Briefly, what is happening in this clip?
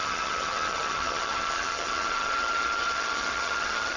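CNC 3018 laser module running at full power: a steady fan hiss with a thin whine that slowly rises in pitch.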